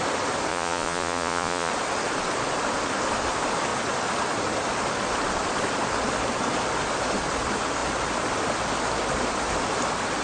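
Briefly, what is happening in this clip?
Shallow rocky creek rushing and splashing between boulders, a steady, loud rush of water heard close up.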